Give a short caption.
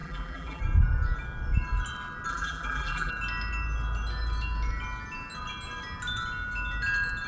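Metal wind chimes ringing steadily, many overlapping notes with long-held tones beneath them.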